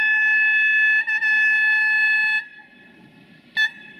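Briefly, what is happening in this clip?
A diesel multiple unit sounds its horn as it approaches.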